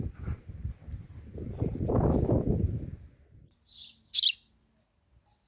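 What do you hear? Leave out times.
House sparrows chirping a few short, high chirps.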